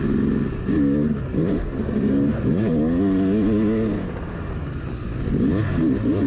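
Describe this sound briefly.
Yamaha YZ250 two-stroke dirt bike engine revving up and down repeatedly as the rider works the throttle on a sandy downhill trail, with wind noise over the microphone.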